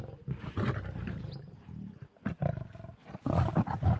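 Lions growling and snarling in short irregular bursts as they squabble over a warthog carcass: competition for food at a fresh kill.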